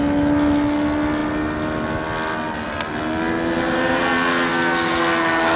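Radio-controlled Gee Bee racer model airplane flying a pass, its motor and propeller giving a steady buzzing drone. The pitch climbs slightly, shifts about two and a half seconds in, and the drone swells louder near the end as the plane comes closer.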